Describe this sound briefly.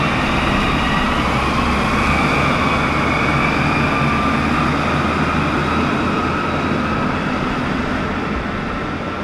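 Propane forklift engines running as they carry concrete traffic barriers, with a high whine that slowly wavers in pitch over the rumble.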